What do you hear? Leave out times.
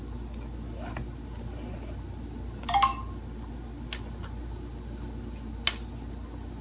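Flat shoelaces being pulled loose from a sneaker's eyelets.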